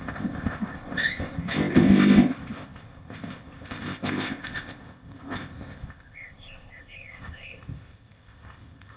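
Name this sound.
footsteps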